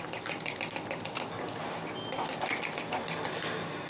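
Metal spoon stirring thick batter in a glass bowl: quick, irregular clicks and scrapes of the spoon against the glass, with one sharper knock near the end.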